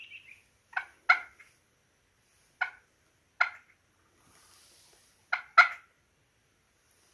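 Wild turkeys calling: about six short, sharp notes spaced a second or so apart, two of them in quick pairs.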